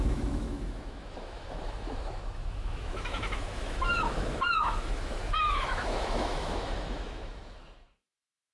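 Geese honking, four short calls between about three and six seconds in, over a steady background noise that fades out near the end.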